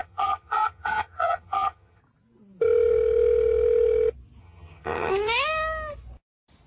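Telephone keypad tones: about eight short beeps of differing pitch in quick succession, as if a number is being dialed, then a steady tone lasting about a second and a half. Near the end, a cat meows once, rising in pitch.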